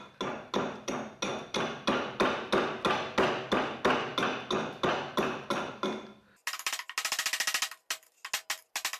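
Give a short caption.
Carpenter's axe hewing an oak handle blank.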